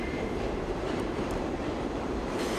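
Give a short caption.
Bombardier R62A subway train rolling through an underground station.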